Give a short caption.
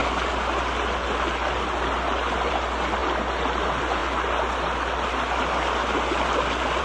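A small rocky stream's water spilling over rock ledges into a pool, a steady rushing with no change.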